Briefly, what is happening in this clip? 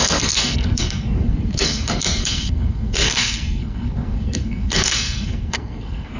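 Automatic wire stripper clicking and snapping shut and open as it grips and strips insulation from electrical cable cores: sharp clicks in small irregular groups.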